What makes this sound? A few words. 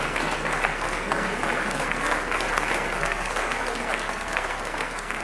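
applause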